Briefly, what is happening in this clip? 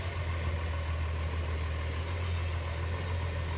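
Shaktiman (MAN 415) military truck's diesel engine running after a cold start from years of standing.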